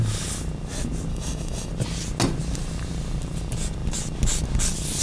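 Graphite pencil strokes scratching across drawing paper, with one sharp click about two and a half seconds in.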